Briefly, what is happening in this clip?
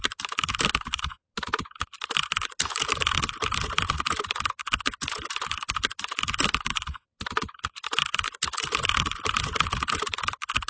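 Rapid computer keyboard typing.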